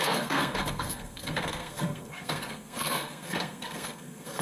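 Screw being driven by hand with a screwdriver into the sheet-metal heat shield on the oven floor, with metal clattering and scraping: two sharp knocks just after the start, then a string of irregular scrapes and clicks as the screwdriver turns.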